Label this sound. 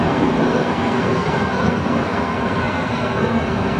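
train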